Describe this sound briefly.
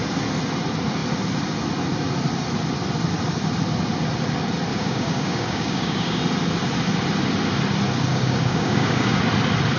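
Steady outdoor background rumble and hiss, with no distinct event standing out.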